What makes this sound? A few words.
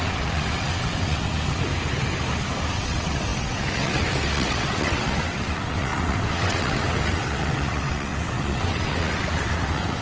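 ocean waves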